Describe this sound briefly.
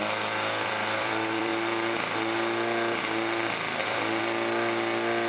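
Portable fire pump's engine running hard and steady, pumping water out to the hose jets.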